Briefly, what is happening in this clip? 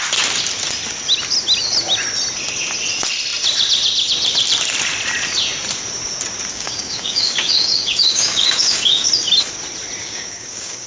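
Rainforest ambience: many birds chirping and twittering over a steady high insect whine and a background hiss. The ambience jumps abruptly in level a few times.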